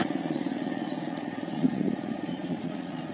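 A motorcycle engine running steadily, with a short hiss in the first moment that cuts off suddenly.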